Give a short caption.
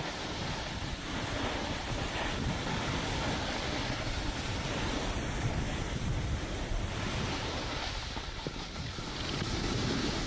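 Wind rushing over the microphone while moving downhill on a ski slope, mixed with the steady hiss of sliding over packed snow.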